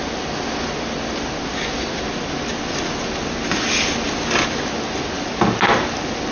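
Stiff card pages of a string-bound art book being lifted and turned, with a few brief rustles, then a soft thump about five and a half seconds in, the loudest sound, as a page or cover is set down.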